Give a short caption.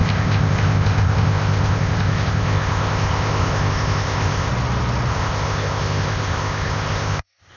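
IHC 844-S tractor's four-cylinder diesel engine running steadily with a strong low drone, working while cutting fresh grass.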